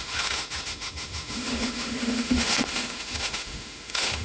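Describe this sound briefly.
Lesser coucal nestlings giving continuous raspy, squealing begging calls for food. The calls come in a rapid, steady chatter.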